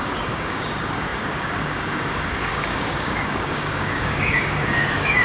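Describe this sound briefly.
Birds chirping in short bursts over a steady background hiss.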